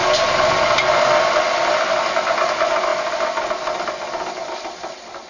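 A power tool's motor running steadily under load, with two sharp ticks about half a second and half a second in, easing off near the end.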